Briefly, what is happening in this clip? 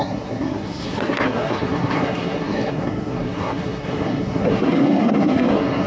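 Wind buffeting the microphone over the sea washing against a concrete tetrapod breakwater.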